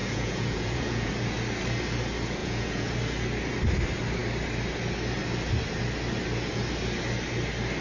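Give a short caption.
Dyson Supersonic hair dryer running steadily on a high setting, air rushing through its flat concentrator nozzle onto hair, with a faint high whine in the rush.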